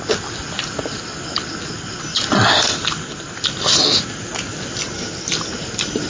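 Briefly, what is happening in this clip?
A person biting into and chewing pani puri, crisp fried puri shells stuffed with mashed potato.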